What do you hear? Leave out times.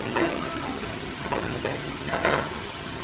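Pan of shredded cabbage and bean sprouts sizzling steadily as the vegetables cook down.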